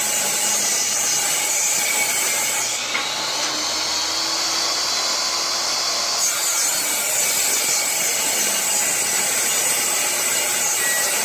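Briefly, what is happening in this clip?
Portable table saw ripping an old pressure-treated board lengthwise: the motor's whine and the blade cutting through wood run continuously.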